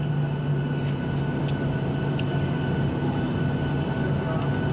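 Cabin noise of a Boeing 737-800 rolling along the runway after landing: its CFM56 engines give a steady low hum over a constant rushing rumble.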